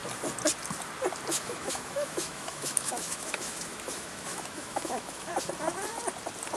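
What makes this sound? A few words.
puppy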